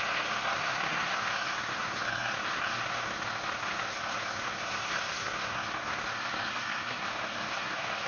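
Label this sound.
truck engine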